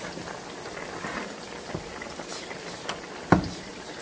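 Pot of mung beans boiling, a quiet steady bubbling, as the beans cook until nearly tender. A wooden spoon stirs in the pot and gives one short knock against it about three and a half seconds in.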